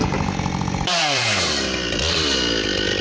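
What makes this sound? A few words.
chainsaw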